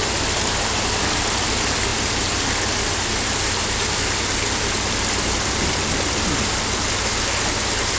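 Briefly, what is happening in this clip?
Steady rush of water churning in a canal lock chamber as it fills or empties through the paddles, over the low, even pulse of a narrowboat's diesel engine ticking over.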